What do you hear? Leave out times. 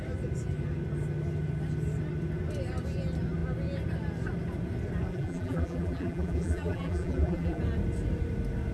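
Steady hum of a Boeing 737-800's cabin on the ground, with a constant high whine running through it, under indistinct passenger chatter.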